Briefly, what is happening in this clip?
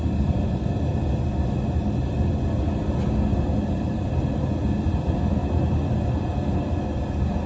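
Small homemade forge running, a steady low rumble that holds without change while a Damascus blade heats in the fire for hardening.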